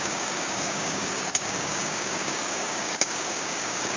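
Two sharp chops of a large kitchen knife cutting through chicken feet on a hard chopping surface, about a second and a half apart. A steady hiss runs underneath.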